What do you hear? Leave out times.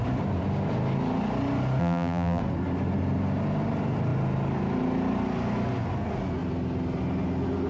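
VW Super Beetle Baja Bug's air-cooled flat-four engine, heard from inside the cabin while driving. Its pitch rises and falls several times as the car accelerates.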